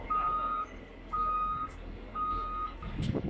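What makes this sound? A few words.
reversing alarm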